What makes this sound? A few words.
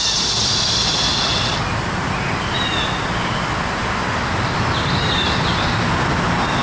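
insect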